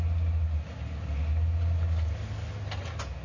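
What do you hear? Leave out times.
Jeep Wrangler's engine rumbling low as it crawls over boulders.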